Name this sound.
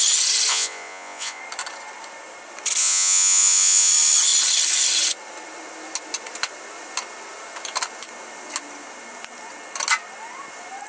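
power drill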